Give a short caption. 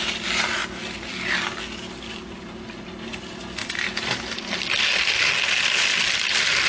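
Ritz crackers being crushed by hand and crumbled onto a casserole: irregular crunching and crackling.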